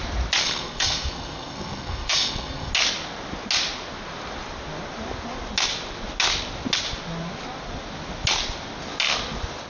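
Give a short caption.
Wooden staffs clacking together in sparring.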